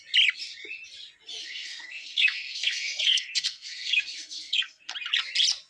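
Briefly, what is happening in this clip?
Budgerigars chirping and warbling in quick, short notes.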